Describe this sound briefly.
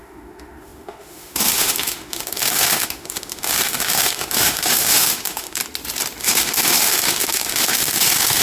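Clear plastic wrapping crinkling and tearing as it is pulled off a plastic toy shopping cart.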